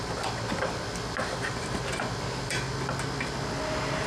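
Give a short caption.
Long-nose pliers clicking and tapping against metal and plastic parts at the car's front end: about ten sharp, irregular clicks over a steady low hum.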